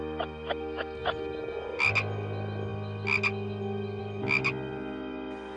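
Frog croaking three times, each a short double croak, about a second and a quarter apart.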